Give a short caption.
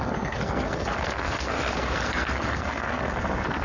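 Strong wind buffeting the microphone over the low rumble of a small trawler's engine.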